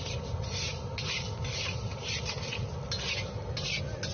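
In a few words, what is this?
ladle stirring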